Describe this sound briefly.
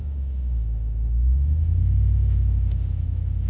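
2024 Ram Power Wagon's 6.4-litre HEMI V8 running at low revs under load as the truck crawls up a rocky ledge, heard from inside the cab as a steady low rumble.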